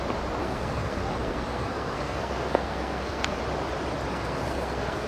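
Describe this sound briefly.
Steady hiss-like background noise with a few faint clicks.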